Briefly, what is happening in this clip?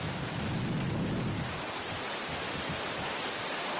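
Hurricane winds and heavy driving rain making a loud, steady rushing noise on a camcorder microphone.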